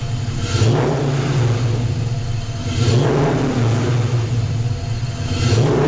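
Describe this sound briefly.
Dodge Challenger R/T's 5.7-litre Gen III Hemi V8 idling just after being started on a newly fitted Holley Sniper fabricated sheet-metal intake manifold.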